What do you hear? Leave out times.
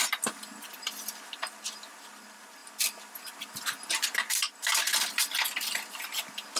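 Kitchen things being handled on a countertop: irregular knocks, clinks and clatters of wooden cutting boards, dishes and utensils being moved and set down, in clusters with short pauses between.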